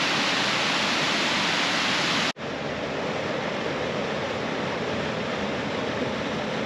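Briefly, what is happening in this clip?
Loud, steady rush of falling water from waterfalls, first heard from behind the falling curtain of a fall.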